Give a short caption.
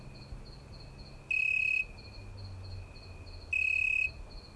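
Crickets chirping in summer ambience.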